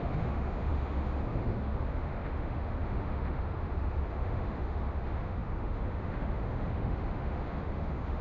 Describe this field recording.
Holiday, Standing beneath the MRT tracks, Sunny mild weather, Traffic Sound, Aircraft flying through, MRT train sounds, Sound from highway, Binaural recordings, ( Proposal to turn up the volume ), Zoom H4n+ Soundman OKM II